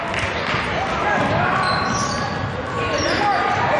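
Basketball being dribbled on a hardwood gym floor, repeated sharp bounces echoing in a large hall over the voices of players and onlookers.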